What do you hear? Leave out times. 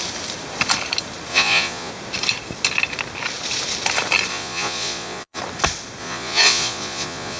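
Pickaxe striking and chopping into dry soil at the base of a wild tamarind tree, hollowing out the ground beneath it to expose the roots.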